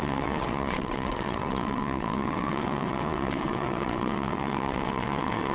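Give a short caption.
On-board sound of a winged dirt-track sprint car's methanol-burning V8 running hard at racing speed, loud and unbroken. Its pitch keeps rising and falling as the throttle is lifted and reapplied through the turns.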